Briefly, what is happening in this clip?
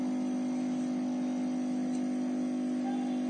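A steady, loud machine hum.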